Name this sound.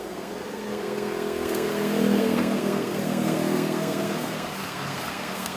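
vehicle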